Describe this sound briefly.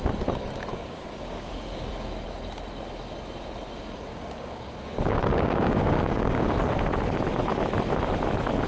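American Standard outdoor air-conditioner condenser unit running, its three-blade top fan blowing air, with the discharge rushing over the microphone.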